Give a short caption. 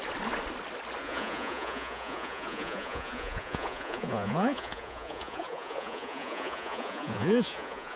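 Shallow river rushing steadily over a stony riffle.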